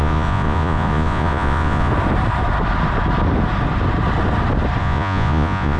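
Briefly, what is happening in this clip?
Steady rush of wind on the microphone of a racing road bike moving at speed, with a steady hum from the bike running underneath.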